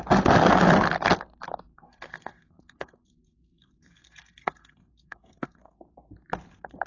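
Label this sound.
plastic bags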